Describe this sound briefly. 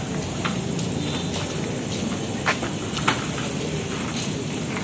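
Outdoor night background: a steady high hiss under low noise, with a few scattered sharp clicks and knocks.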